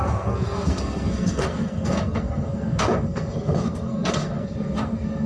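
Inside a moving Indian Railways passenger coach: the steady low rumble of the running train, with a series of sharp knocks and rattles about every half second to second.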